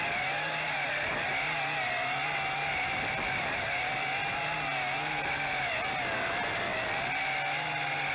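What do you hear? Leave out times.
Tarantula X6 quadcopter's motors and propellers whining loudly close to the camera in flight.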